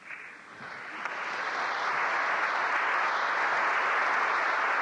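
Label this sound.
applause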